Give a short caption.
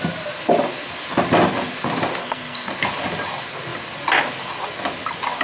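Vegetables being washed and cut by hand: scattered knocks and clicks, three of them louder than the rest, over a steady hiss.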